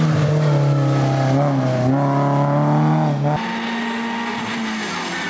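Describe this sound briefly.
Renault Clio RS race car's four-cylinder engine revving hard: the note drops as the car brakes into a bend and climbs again as it accelerates out. This happens several times over a series of passes.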